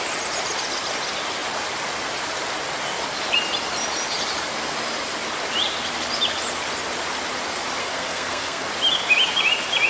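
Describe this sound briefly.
Steady rain falling on leaves and foliage, an even hiss of water.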